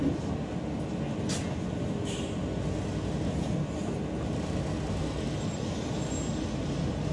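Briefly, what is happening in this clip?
Riding inside a moving city bus: a steady rumble of engine and road noise.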